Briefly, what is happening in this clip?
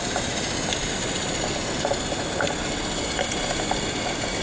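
Underwater ambience picked up by a camera in a waterproof housing.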